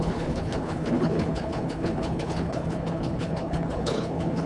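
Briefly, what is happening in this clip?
Trolleybus heard from inside, a steady electric hum with a few knocks.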